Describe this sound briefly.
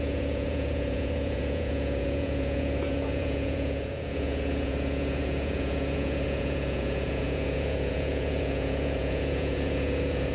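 GMC one-ton 4x4 wrecker truck's engine idling steadily.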